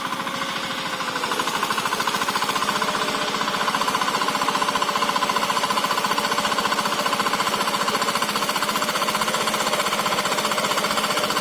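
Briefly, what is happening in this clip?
A walk-behind power tiller's single-cylinder diesel engine running steadily with a rapid, even beat while the tiller works the soil.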